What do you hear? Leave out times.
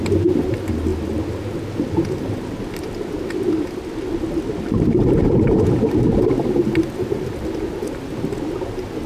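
Scuba diver's regulator breathing recorded underwater.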